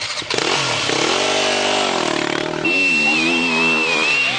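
Enduro motorcycle engine revving hard, its pitch rising and falling under throttle. A thin, high, steady whistle-like tone sounds over it for a second or two in the middle.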